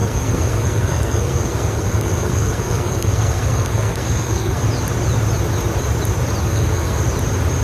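A steady high-pitched insect trill, like a cricket, over a low steady hum. The trill thins out for a few seconds in the middle, while faint short falling chirps are heard.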